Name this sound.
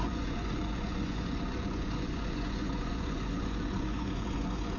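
trencher engine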